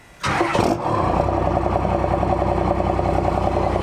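A twin-turbo first-generation Cummins 12-valve diesel starting: it catches suddenly about half a second in, then settles within a second into a steady, even idle.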